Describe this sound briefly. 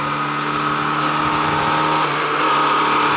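Polski Fiat 125p rally car's four-cylinder petrol engine revving hard as the car drives past at speed. The engine note drops and climbs again several times, with brief dips in loudness between passes.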